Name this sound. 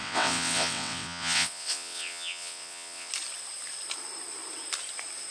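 rustling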